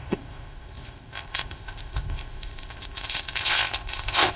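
Trading cards being handled, with scattered light clicks. Then a foil trading-card pack wrapper crinkles and tears open, with the loudest crinkle near the end.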